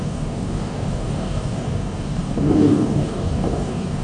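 Steady low background rumble, with a brief dull bump of handling noise about two and a half seconds in.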